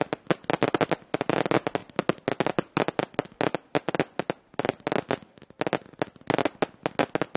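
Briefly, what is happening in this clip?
Fireworks display: a dense, rapid, unbroken string of bangs and crackles as many comets are fired into the air and break into stars.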